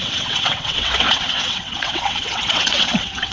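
Water splashing and dripping as clumps of water hyacinth with muddy roots are pulled out of shallow water, in many short irregular splashes, over a steady high-pitched buzz.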